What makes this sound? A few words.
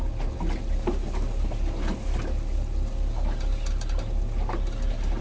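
wind noise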